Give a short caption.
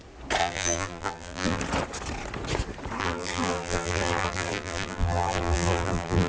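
Large sheets of chart paper being handled and set up on the board.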